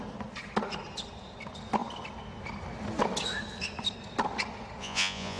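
Tennis rally on a hard court: racquets striking the ball and the ball bouncing, a sharp pop about once a second.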